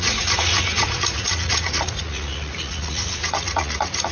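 Food being rubbed back and forth across a flat, round stainless-steel hand grater: a fast rasping of several strokes a second, which eases off in the middle and picks up again near the end. A steady low hum runs underneath.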